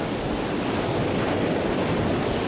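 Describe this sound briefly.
Sea surf washing onto a sandy beach, rising and falling in swells, with wind buffeting the microphone.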